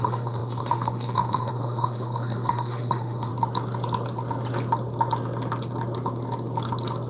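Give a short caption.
Keurig K-Supreme Plus SMART pod coffee maker mid-brew: coffee trickles and drips into a glass mug over a low steady hum. It is quiet, with no splashing.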